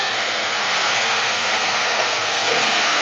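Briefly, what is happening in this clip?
Onion and tomato masala sizzling steadily as it fries in hot oil in a kadai.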